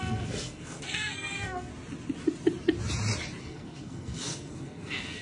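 Kitten mewing: one long, high, wavering mew that falls slightly, about half a second in. It is followed near the middle by three or four very short, sharp sounds, the loudest in the clip.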